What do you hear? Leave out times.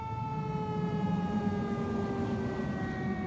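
Fire engine pulling out.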